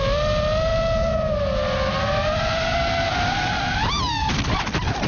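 DJI FPV drone's motors and propellers whining at a steady, slowly wavering pitch, then a sharp rise in pitch about three and a half seconds in, followed by a run of rapid clattering knocks as the pitch falls: the drone crashing, its props striking the ground.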